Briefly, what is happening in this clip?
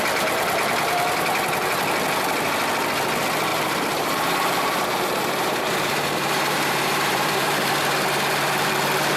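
Deutz D25.2 tractor's air-cooled two-cylinder diesel engine running steadily while the tractor drives along.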